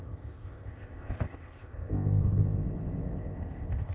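Low rumble of a 2011 VW Jetta on the move, heard from inside the cabin, with a single knock about a second in. The rumble grows louder from about two seconds in.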